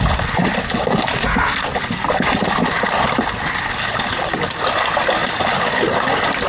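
Netted fish thrashing and flapping against the net and a plastic crate, with water splashing and dripping: a dense run of irregular wet slaps and knocks.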